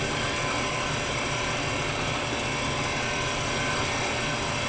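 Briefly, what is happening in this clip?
Ryobi drill press running with a Milwaukee glass drill bit grinding into a water-wetted glass plate. A steady high-pitched whine sits over the motor's running sound.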